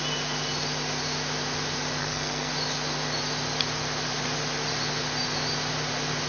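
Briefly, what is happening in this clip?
Steady electrical hum with an even hiss from an open microphone and sound system.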